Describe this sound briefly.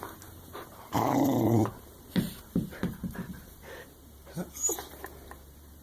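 Dog growling in play over a tennis ball, in short bursts.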